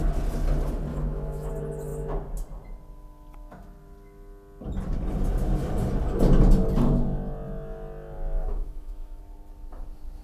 a drive with the elevator of the mouson tower
soundmap d - social ambiences and topographic field recordings